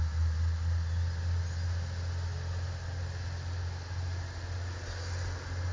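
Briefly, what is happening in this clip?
A few bird chirps over quiet open air.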